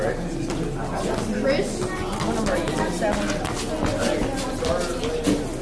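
Indistinct background chatter of several voices, with a couple of sharp knocks a little past the middle.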